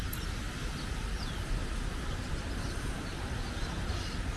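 Outdoor city ambience: a steady, uneven low rumble of wind on the microphone and distant traffic, with a few faint bird chirps.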